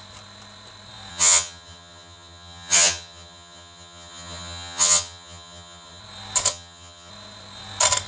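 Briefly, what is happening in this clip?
Electric bench chainsaw-chain sharpener with its motor running steadily, its grinding wheel brought down onto one cutter tooth after another.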